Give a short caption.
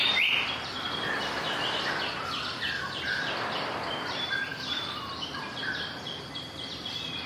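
Small birds chirping and trilling over steady outdoor background noise.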